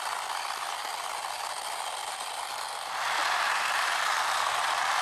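The small battery-powered electric motor and gearbox of a 3D-printed Stomper 4x4 toy truck, whirring steadily as it runs. It gets louder about three seconds in.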